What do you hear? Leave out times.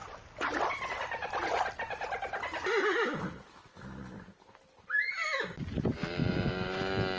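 A string of animal calls.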